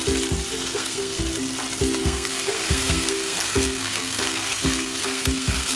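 Seasoned sardine fillets sizzling in olive oil on a hot cast-iron griddle as they are laid down; a steady hiss.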